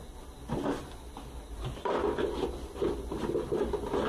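Cardboard tablet box being handled and closed on a desk: light rustling and knocks, with louder handling noise beginning about two seconds in.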